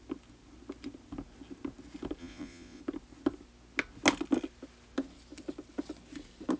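Fingers handling fly-tying thread and material around a hook held in a fly-tying vise: small, irregular clicks and scratchy rustles, with a louder cluster about four seconds in.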